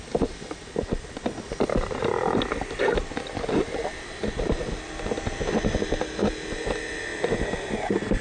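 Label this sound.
underwater water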